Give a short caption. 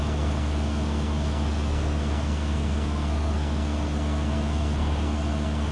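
Piston engine and propeller of a light single-engine airplane running at steady power in level flight: a constant low drone with a steady hum above it, no change in pitch or loudness.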